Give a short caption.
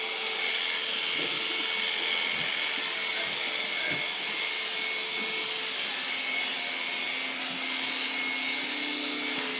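Electric shearing handpiece running steadily as it clips through an alpaca's fleece: an even motor buzz with a high, steady whine.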